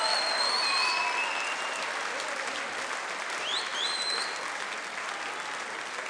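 Audience applauding, the clapping slowly thinning. A high whistle sounds over it at the start, and another rises about four seconds in.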